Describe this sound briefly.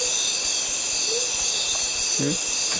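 Steady, high-pitched chorus of rainforest insects.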